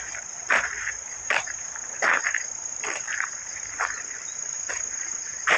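Footsteps on a sandy dirt trail, a step about every three-quarters of a second, thinning out in the second half, over a steady high-pitched insect chorus.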